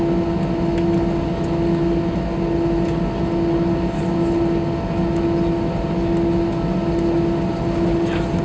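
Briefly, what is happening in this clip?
Airbus A320's jet engines at taxi power, heard inside the cabin.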